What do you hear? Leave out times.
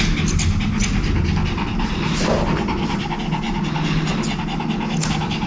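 Maltese dog panting rapidly and steadily over a constant low hum, with a few sharp clicks.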